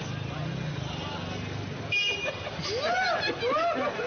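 Street traffic: a low engine hum, then a short vehicle horn toot about halfway through. In the last second a person's voice makes repeated swooping calls that rise and fall in pitch.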